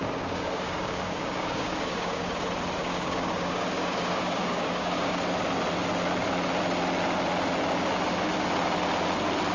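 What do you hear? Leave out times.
Large offshore helicopter's rotor and turbines running loud and steady as it flies in over the sea and sets down on a helideck.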